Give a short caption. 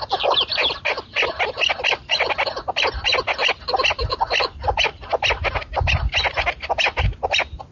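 Chukar partridge calling.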